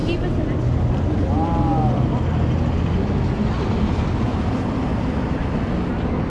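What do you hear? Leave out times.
Busy city street ambience: traffic running by.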